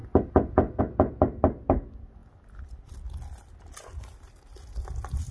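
Knuckles knocking rapidly on the door of a plastic portable toilet: about nine quick raps in two seconds. A few fainter clicks follow later.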